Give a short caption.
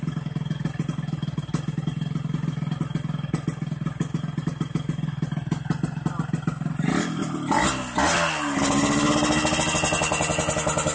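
Yamaha RX King 135 single-cylinder two-stroke engine running through an aftermarket silencer.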